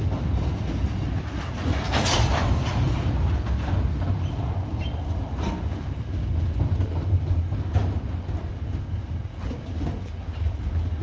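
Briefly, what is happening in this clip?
Loaded iron ore train wagons rolling past.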